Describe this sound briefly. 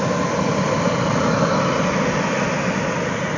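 Model jet turbine engine (JetsMunt M70XBL in an HSDJETS L-39 RC jet) running on the ground: a loud, steady rush with a high whine that slowly rises and falls in pitch.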